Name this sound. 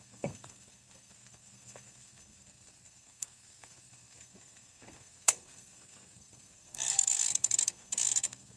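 clutch slave cylinder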